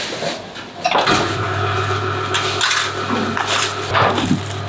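Handling clatter of a stainless-steel chamber vacuum sealer and plastic-packed sausages: knocks of the lid and packs against the metal. From about a second in, a steady low machine hum runs underneath.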